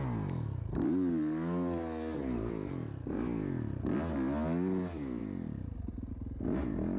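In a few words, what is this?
dirt bike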